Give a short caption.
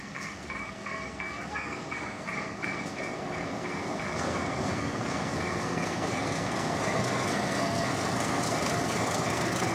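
Alco RSD-39 diesel locomotive and two coaches passing slowly at close range.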